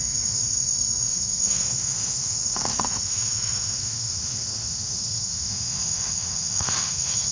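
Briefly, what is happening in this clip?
Steady, high-pitched chorus of insects, unbroken throughout.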